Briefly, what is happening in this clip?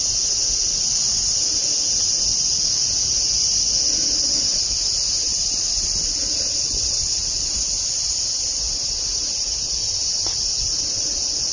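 Insects chirring in a steady, unbroken high-pitched chorus that sounds almost like a hiss.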